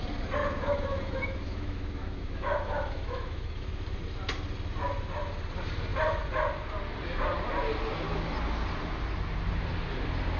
溫泉路125號, Checheng Township - Small village
In front of the store, traffic sound, Dog barking, Birds sound, Small village